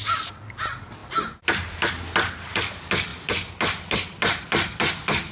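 Aerosol can of 3M headliner spray adhesive hissing for about a second, cutting off suddenly. Then a quick run of pats, about three a second, as a hand presses the fabric down onto the glued headliner board.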